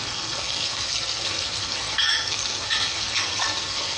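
Shrimp, onion and garlic frying in oil in a wok, a steady sizzle, as oyster sauce is poured in. A few sharp ticks come over the second half.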